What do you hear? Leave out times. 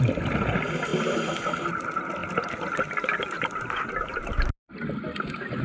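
Recorded underwater.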